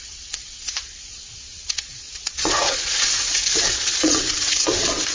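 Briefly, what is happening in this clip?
Cooked white rice frying in a non-stick pan. First comes a quiet sizzle with scattered sharp pops.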